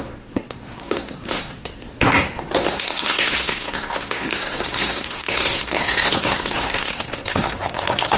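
Packaging of a small cardboard blind box being opened by hand: scattered light clicks and rustles at first, then continuous crinkling from about two and a half seconds in.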